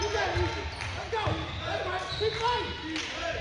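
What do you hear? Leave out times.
A basketball being dribbled on a hardwood gym floor, with many indistinct voices of players and spectators echoing in the large hall.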